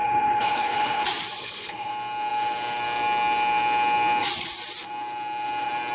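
Pneumatic seal plug insertion gun cycling twice, about three seconds apart, each cycle a short blast of compressed air lasting about half a second as a rubber seal plug is shot into the connector. Underneath runs the steady electric hum of the vibratory bowl feeder.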